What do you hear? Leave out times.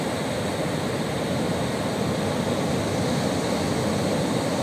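Caspian Sea surf breaking on a sandy beach: a steady, unbroken roar from several lines of waves coming in together.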